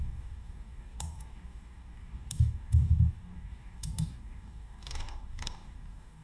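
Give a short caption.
Computer mouse clicking several times at irregular intervals, with a few dull thumps.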